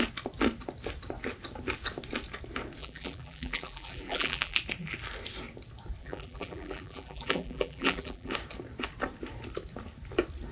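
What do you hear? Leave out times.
Close-miked eating sounds of a person biting into and chewing pizza crust and toppings, a dense run of small crunches and wet mouth clicks.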